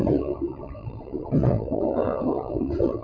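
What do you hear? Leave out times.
Passenger train running along the track, heard from the rear of the last carriage: a steady rumble and rush of wheels on rail.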